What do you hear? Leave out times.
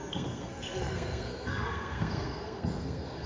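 Badminton rally.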